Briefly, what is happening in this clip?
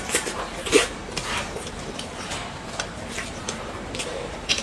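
Scattered short clicks and smacks of eating and handling food at a table: chewing and lip sounds while hands work steamed buns into a platter of noodles.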